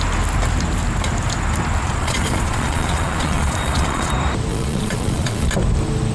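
Wet wheat-flour dough being squeezed and kneaded by hand in a mesh strainer in water, washing out the starch to leave the gluten: soft wet squelching with sharp clicks now and then. A steady hiss underneath cuts off suddenly about four and a half seconds in.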